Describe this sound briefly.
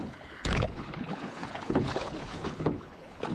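Canoe paddling on a river.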